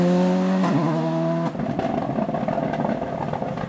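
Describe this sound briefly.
Rally cars driven flat out on a tarmac special stage, beginning with a Škoda Fabia R5, several cars passing in turn. Each engine's pitch climbs hard and drops sharply at every gear change, swelling as the car nears and fading as it goes.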